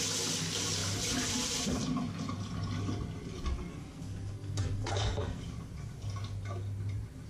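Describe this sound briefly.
Kitchen tap running into a stainless-steel sink in two spells, with knocks of things being handled in the sink in between and after.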